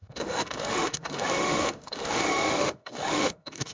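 Electric sewing machine stitching a seam in several short runs with brief pauses between, its motor whine rising in pitch each time it speeds up and then holding steady.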